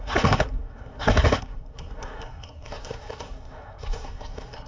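Airsoft M4-style rifle firing two short rapid bursts, about a second apart, each a quick string of sharp clacks.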